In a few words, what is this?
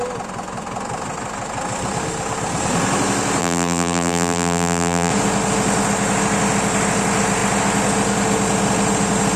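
tractor engine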